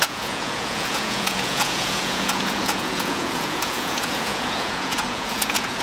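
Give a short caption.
Steady street background noise, with scattered light clicks and knocks as roasted sweet potatoes are handled on the metal tray of a drum roaster.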